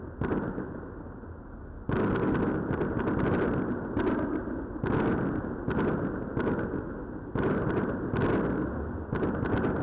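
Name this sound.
fireworks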